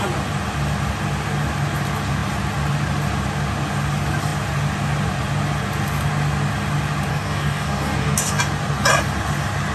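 Steady low mechanical hum, with a few short scrapes and clinks of a fork against a frying pan about eight to nine seconds in.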